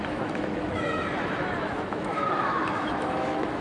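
Voices calling out in a large, echoing table tennis hall over a steady hum, with a few faint clicks of table tennis balls.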